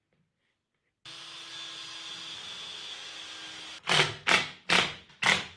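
Cordless drill driving screws through a plywood panel into its timber frame: four short, loud bursts in quick succession near the end, over a steady background hum.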